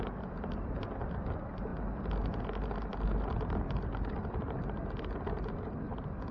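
Wind buffeting and road noise from riding a bicycle: a steady low rumble with tyre hiss, broken by many small clicks and rattles.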